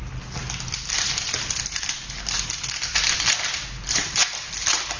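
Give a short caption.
Plastic trading-card pack wrappers being torn open and handled: a continuous, irregular run of crinkling and crackling, with a steady low hum underneath.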